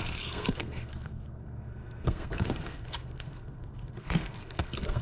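Small knife slitting the packing tape on a cardboard box, with cardboard scraping and rustling, then several sharp knocks and clicks as the box is handled; the loudest knock comes about four and a half seconds in.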